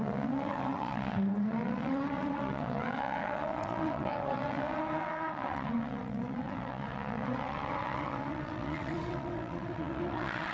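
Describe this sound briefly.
Nissan 350Z's 3.5-litre V6 engine revving hard and dropping off again and again through drift runs, with tyres squealing and skidding.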